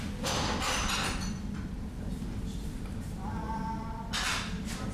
ringo - cafe ambience, gone
Ringo Cafe, saturday early afternoon, cafe ambience, almost intimate sounds of a place that will have gone missing soon.
(Sony PCM D50, DPA4060)